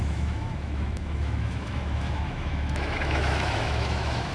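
A tracked self-propelled gun's diesel engine running with a steady low rumble, joined by a rushing hiss about three seconds in.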